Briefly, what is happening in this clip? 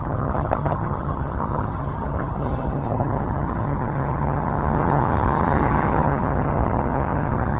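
Steady wind and road noise from riding a Hiboy S2 Pro electric scooter, swelling a few times.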